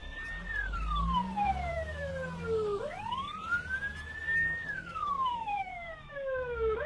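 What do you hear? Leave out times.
Police car siren in a slow wail.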